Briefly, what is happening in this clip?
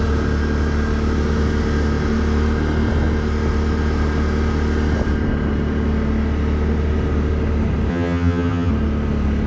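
Can-Am ATV engine running steadily at a low cruising speed.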